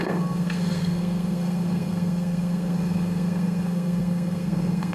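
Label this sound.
measuring spoon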